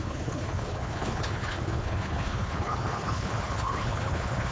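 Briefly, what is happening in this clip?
Street traffic, mostly motorbikes and cars, passing as a steady low rumble, with a few light metallic clicks of tongs against a round metal cake mould.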